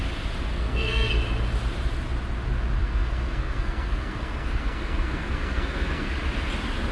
mettmann, jubiläumsplatz, straßenkreuzung - mettmann, jubilaeumsplatz, straßenkreuzung
verkehrserziehung an einer grossen straßenkreuzung, mittags
project: : resonanzen - neanderland - social ambiences/ listen to the people - in & outdoor nearfield recordings